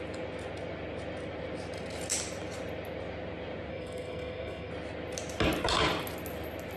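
Scissors snipping red cardstock with small clicks of the blades, then a louder clatter about five and a half seconds in as the scissors are set down on the table.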